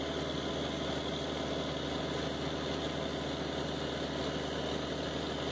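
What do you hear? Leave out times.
Engine of a pump set running steadily at about half throttle under automatic throttle control, with the pump working near its top pressure. The sound is a steady, even drone that holds unchanged.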